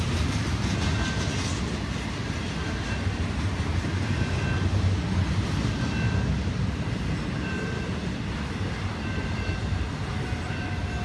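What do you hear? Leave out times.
Double-stack intermodal freight train rolling past at close range: a steady rumble of steel wheels on the rail with clickety-clack over the joints. The level-crossing bell rings over and over.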